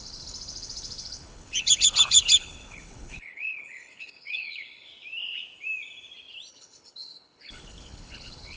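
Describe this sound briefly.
Birds calling.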